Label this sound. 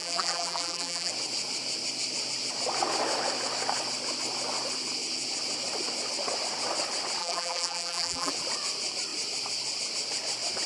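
cicadas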